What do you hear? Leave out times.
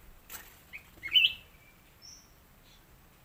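Small wild bird's short chirps.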